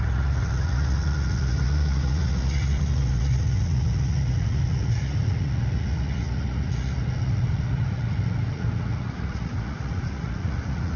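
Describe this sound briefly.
Diesel engines of big-rig semi trucks running at low revs as they roll past slowly in a line, a loud, steady low rumble.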